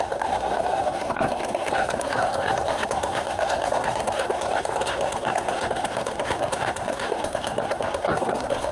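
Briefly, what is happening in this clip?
Wire balloon whisk beating mayonnaise by hand in a stainless steel bowl, its wires scraping and clicking against the metal in a rapid, steady rhythm. The egg yolk and mustard are being emulsified while oil is added in a thin stream.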